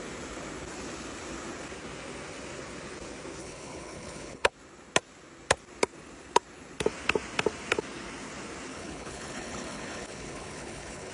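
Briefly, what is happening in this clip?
Steady rush of a stream or small waterfall.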